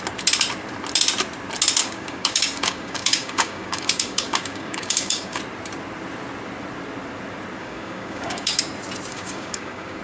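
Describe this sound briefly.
A ratchet wrench clicking in short, irregular runs as the intake manifold bolts of a 1990 Saab 900S engine are tightened.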